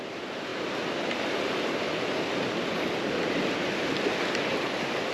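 Ocean surf breaking and washing over rocks, a steady rush of water that grows a little louder about half a second in.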